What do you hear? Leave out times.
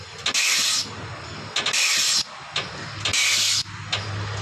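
Air-over-hydraulic bottle jack's air-driven pump cycling.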